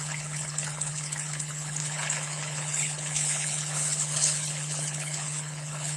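Marinated pork strips sizzling and crackling steadily in a deep layer of hot oil in a frying pan, over a steady low hum. A slotted spatula stirs the meat in the second half, with one sharper click about four and a half seconds in.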